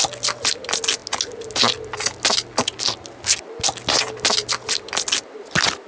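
A quick, irregular run of sharp clicks and clacks, small stones knocking together as they are handled.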